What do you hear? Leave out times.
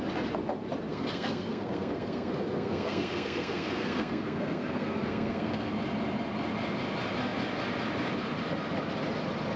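Freight train of flatcars rolling past at close range.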